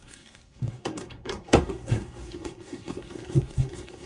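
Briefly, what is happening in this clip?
A Phillips screwdriver backing out the power-supply mounting screws on a desktop PC's steel case, making irregular clicks, ticks and scrapes of the bit, screws and metal, with handling noise between them.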